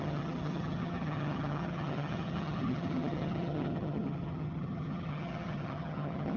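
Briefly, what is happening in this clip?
Boeing 737-800's twin CFM56-7B turbofan engines running.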